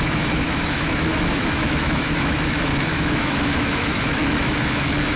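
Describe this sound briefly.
Syma X5C quadcopter's small electric motors and propellers buzzing loudly and steadily, close to the onboard camera's microphone, with a held hum whose pitch wavers slightly over a dense hiss.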